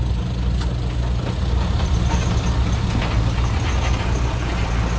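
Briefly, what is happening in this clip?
Heavy diesel engine of earthmoving machinery running steadily.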